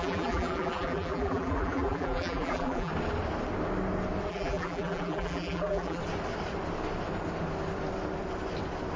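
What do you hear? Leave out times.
Heard from inside a city bus.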